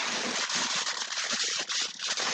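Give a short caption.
A bag being handled and opened, rustling and crinkling in several loud bursts, after two short clicks.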